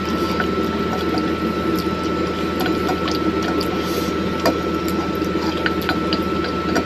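Soft wet chewing of noodles, with a few small clicks of chopsticks against a stainless steel bowl, over a steady background hum with a faint high tone.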